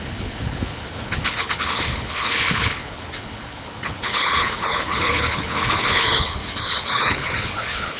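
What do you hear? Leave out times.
Street traffic and engine noise: a steady low engine hum, with several swells of vehicles passing.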